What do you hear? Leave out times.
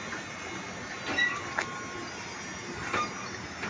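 KRL electric commuter train rolling slowly along waterlogged track: a steady low running noise with a few sharp clicks and knocks from the wheels and running gear.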